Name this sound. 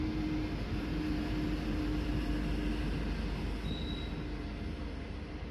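diesel locomotive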